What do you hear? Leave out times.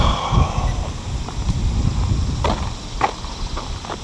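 Electric RC car's motor on an 8S battery during a speed run.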